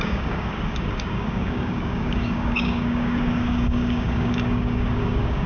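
Outdoor ambience by a lake: a steady low rumble, with a few short bird calls near the middle and a steady low hum from about one and a half seconds in until shortly before the end. There are a few faint clicks, and a single low thump about three and a half seconds in is the loudest moment.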